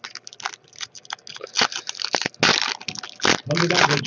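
Foil wrapper of an O-Pee-Chee Platinum hockey card pack crinkling and tearing as it is ripped open by hand: a dense run of sharp crackles, loudest just before three seconds in and again about half a second later.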